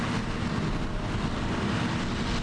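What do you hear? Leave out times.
Diesel farm machinery running steadily at work.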